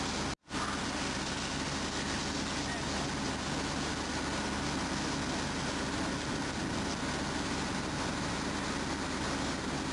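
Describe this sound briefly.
Steady loud din of a working fire scene: engines running under a constant rushing noise, with indistinct voices.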